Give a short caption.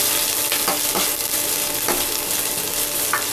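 Sliced onions and curry leaves sizzling in hot oil in a stainless steel kadai, sautéing, with a metal spoon scraping and knocking against the pan a few times as they are stirred.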